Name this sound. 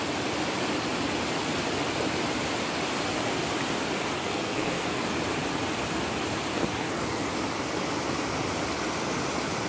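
river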